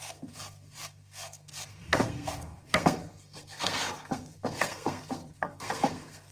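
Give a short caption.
A spatula scraping and pressing a thick semolina-and-sugar halwa mixture around a nonstick frying pan, in many short irregular strokes, as the mixture cooks into a stiff dough. A faint steady low hum runs underneath.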